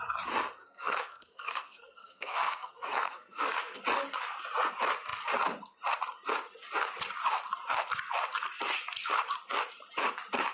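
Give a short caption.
Close-miked crunching and chewing of a block of refrozen ice coated in matcha powder, taken in big bites: a quick, irregular run of crackling crunches that keeps going.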